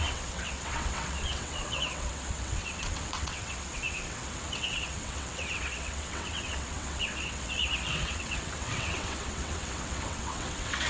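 Ducklings peeping: short, high cheeps in little clusters, repeating every half second or so, over a faint steady high-pitched hum.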